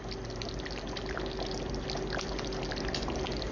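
Thick, cornstarch-thickened beef stew simmering in a pot, bubbling with many small irregular pops and blips over a faint steady hum.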